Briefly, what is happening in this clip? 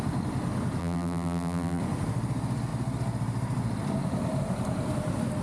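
Honda Rebel 500's parallel-twin engine running at low revs in slow stop-and-go traffic. Its pitch rises and falls a few times as the throttle is rolled on and off.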